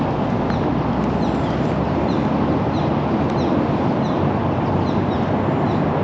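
Steady low background noise, with a small bird repeating short, falling chirps about every half second.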